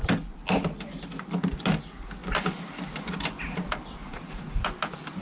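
Irregular sharp clicks and knocks of a plastic grab handle being pressed and worked into the metal inner panel of a VW T5 rear barn door, its clips being pushed to catch under the metal.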